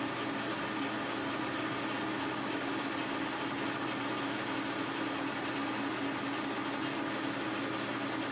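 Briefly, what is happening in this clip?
Brown & Sharpe horizontal milling machine running steadily, its spindle turning a drill chuck as pin holes are drilled in an aluminum nut: an even, unbroken motor and spindle hum.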